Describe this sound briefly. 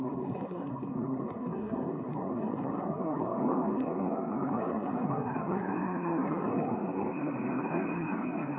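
Ilyushin Il-76MD's four turbofan engines running on a low pass and landing approach: a steady jet rumble that slowly grows louder.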